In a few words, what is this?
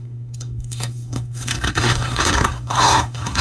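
utility knife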